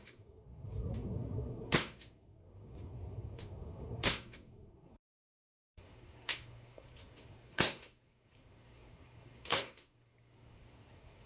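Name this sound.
air rifle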